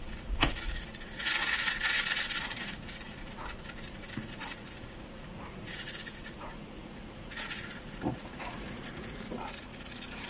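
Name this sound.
servo motor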